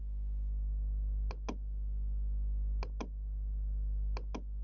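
Loud steady electrical mains hum on the recording, a deep buzz with a ladder of overtones, broken by sharp clicks that come in pairs about every one and a half seconds.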